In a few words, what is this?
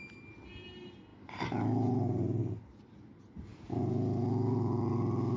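dog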